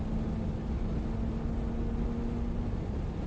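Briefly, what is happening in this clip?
BMW E36 engine heard from inside the cabin at track speed, with heavy road and wind noise. The engine note holds fairly steady through a corner.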